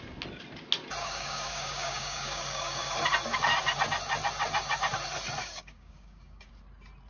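Cordless drill/driver running for about five seconds, starting about half a second in and stopping abruptly. Its motor gives a steady whine, with a rapid clicking in the second half.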